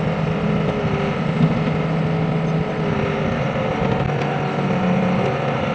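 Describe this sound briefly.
Old Sumitomo hydraulic excavator's diesel engine running steadily as the boom and bucket swing, with a low hum that comes and goes as the hydraulics work.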